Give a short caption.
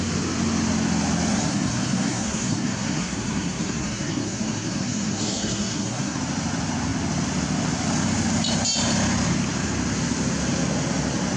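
Steady road traffic noise.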